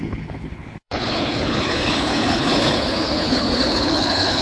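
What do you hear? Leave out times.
Jet airliner on landing approach: a steady engine roar with a high whine that slowly falls in pitch.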